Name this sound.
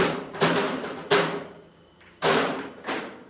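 hammer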